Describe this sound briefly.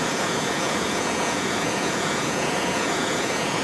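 Small handheld gas torch burning with a faint, steady hiss as its flame heats the old vinyl dip-coated grips on a pair of pliers to soften them.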